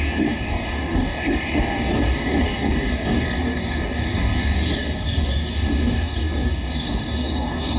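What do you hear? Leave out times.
London Underground S7 Stock train pulling into the platform and braking to a stop.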